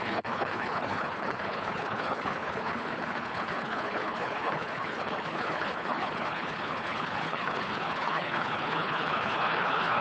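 Steady rain falling, an even hiss. Over the last two seconds a rushing noise swells louder under it.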